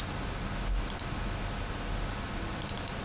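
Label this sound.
computer mouse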